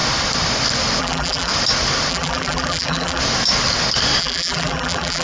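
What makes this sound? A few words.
input clicks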